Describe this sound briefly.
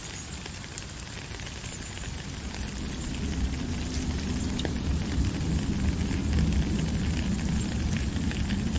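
Steady rain falling, an even hiss with scattered drop taps.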